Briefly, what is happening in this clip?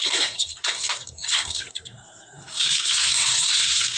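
Water splashed by hand over a wet cat during a bath, coming in about five separate bursts of splashing and pouring with short pauses between them.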